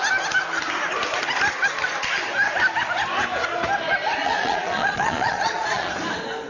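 A roomful of young men laughing hard together, many voices cackling at once, at a classmate's breakdance gone wrong.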